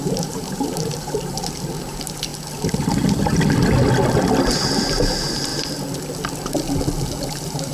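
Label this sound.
scuba regulator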